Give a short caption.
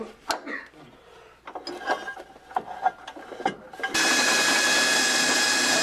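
Light metal clinks and knocks from parts being handled.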